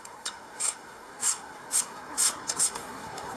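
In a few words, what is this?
drill pulley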